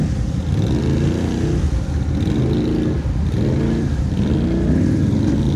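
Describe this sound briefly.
ATV engines revving up and down repeatedly as the machines push through a muddy rut in tall grass.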